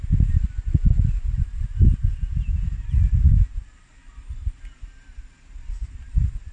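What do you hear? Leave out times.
Wind buffeting the phone's microphone in irregular gusts, a low rumbling that swells and fades.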